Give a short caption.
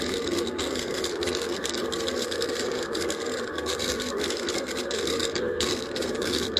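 Steady, loud wind and road rush on a camera riding on a racing bicycle at speed, with the tyres' hum on the pavement and small ticks from the bike.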